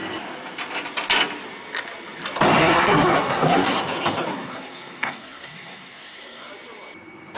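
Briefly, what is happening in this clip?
An old passenger lift in motion: the cab's machinery rumbling and clattering unevenly.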